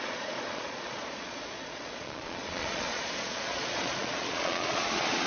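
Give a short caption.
Large ocean waves breaking against black volcanic rocks: a continuous rushing of surf and spray.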